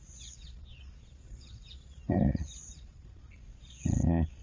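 Wild boar grunting: two short, low calls about two seconds apart, over faint scattered bird chirps.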